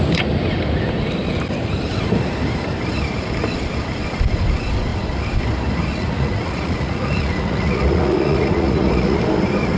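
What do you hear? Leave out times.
Steady wind noise on the microphone with water lapping at a kayak hull.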